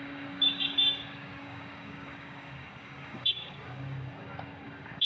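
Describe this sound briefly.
Slow street traffic: cars running by, with short sharp high toots in quick groups (three together, one.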